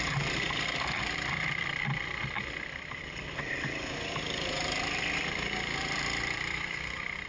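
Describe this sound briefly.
Go-kart engines buzzing as karts lap the circuit, rising and falling in pitch as they pass.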